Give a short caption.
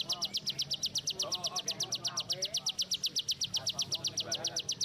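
Small songbird singing a very fast, unbroken trill.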